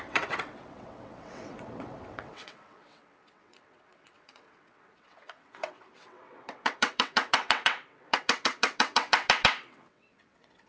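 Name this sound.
drill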